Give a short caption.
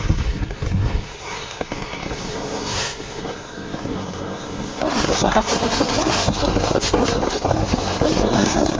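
Wind buffeting a phone microphone outdoors. It starts as a heavy low rumble.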